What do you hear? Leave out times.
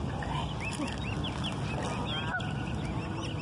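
Mute swan cygnets peeping: a run of short, high, rising-and-falling calls.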